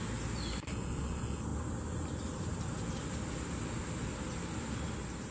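Steady, high-pitched drone of a tropical insect chorus, briefly dipping about half a second in.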